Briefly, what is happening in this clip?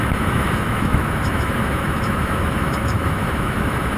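BMW motorcycle riding along a rough dirt track: steady engine and road noise throughout, with a handful of sharp knocks and clatters scattered through it.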